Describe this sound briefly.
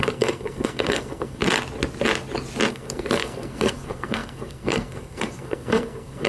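Close-miked eating of chocolate-coated ice cream bars: a rapid run of sharp crunches as the chocolate shell cracks, with chewing and mouth sounds in between.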